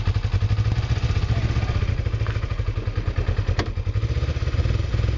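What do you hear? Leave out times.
Kawasaki Ninja 250R parallel-twin engine running.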